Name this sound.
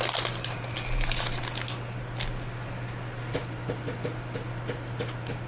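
card pack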